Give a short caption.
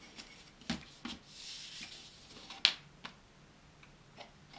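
Irregular clicks and taps of hard 3D-printed plastic clock parts and a quartz clock movement being handled and fitted.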